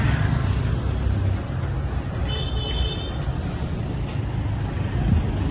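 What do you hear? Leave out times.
Street traffic.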